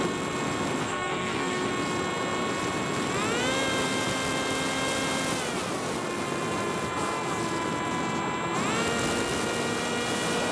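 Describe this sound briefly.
Electric motor and propeller whine of a radio-controlled FPV aircraft, heard through its onboard camera, over a hiss of wind.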